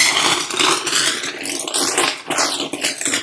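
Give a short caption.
Seashells rattled and shuffled together.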